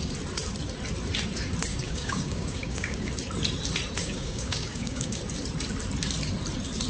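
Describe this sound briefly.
Rain falling on a sandy gravel yard: scattered drops tick and drip over a steady low background.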